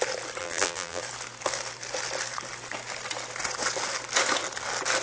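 Graham cracker packaging crinkling as it is handled and the crackers are pulled out, in many short, irregular crackles.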